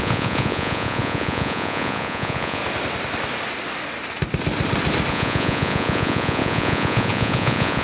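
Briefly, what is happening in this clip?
Many machine guns firing together in long, continuous automatic bursts, a dense unbroken rattle of shots.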